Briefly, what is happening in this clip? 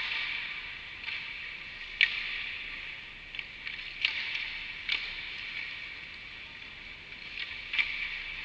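Sharp clacks of hockey sticks and pucks on the ice, about seven at irregular intervals. Each one rings on and fades in the echoing rink.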